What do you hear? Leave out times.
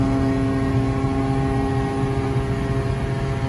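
Budget robot vacuum cleaner running, its motor giving a faint, steady hum with several pitched tones.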